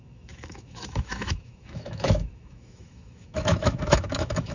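Metal costume jewelry clinking and rattling as a hand rummages through a wooden box of brooches. A few scattered clicks come first, then a dense run of clinks in the last second and a half.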